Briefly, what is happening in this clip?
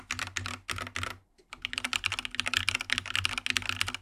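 Fast typing on an IQUNIX F97 mechanical keyboard with TTC ACE switches.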